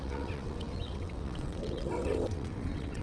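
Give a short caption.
Cats eating wet food from a plastic tub, with faint scattered chewing clicks, over a low steady rumble. Faint short bird chirps come through in the background.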